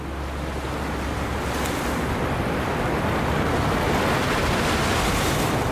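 Ocean surf: waves breaking and washing up a beach in a steady rushing hiss that swells to its loudest about four and a half seconds in, then fades out.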